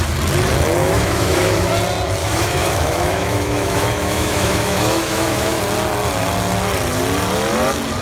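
Demolition derby cars' engines revving hard, several at once, their pitch rising and falling over a heavy steady rumble as the cars ram each other.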